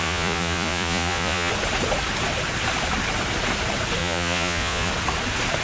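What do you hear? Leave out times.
Running water, a steady even rush with fine trickling and no breaks.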